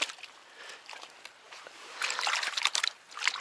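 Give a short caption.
Water sloshing and splashing as a fishing keep net is shifted in the shallows.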